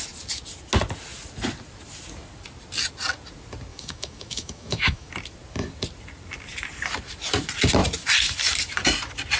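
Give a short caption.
Paper and card stock being handled on a tabletop: rustling and sliding, with several sharp taps and clicks.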